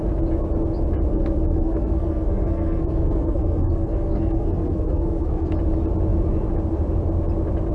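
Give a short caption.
Metra commuter train heard from inside a passenger car while running along the track.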